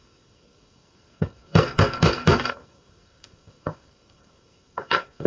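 Mallet striking a metal hole punch through leather on a wooden workbench: a light tap, then four sharp blows in quick succession about a quarter second apart. A single knock follows, then a few lighter knocks near the end.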